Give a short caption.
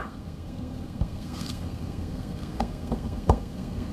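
Scattered clicks and knocks as a 7/16 inch nut driver presses a retaining ring down over the spring-loaded seal in a macerator pump's impeller body.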